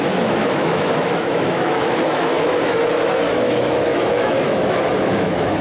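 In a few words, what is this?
race cars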